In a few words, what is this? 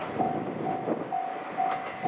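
level crossing bell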